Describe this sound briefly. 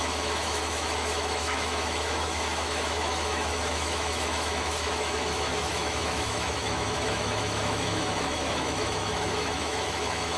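Metal lathe running steadily with a deep motor and gearbox hum.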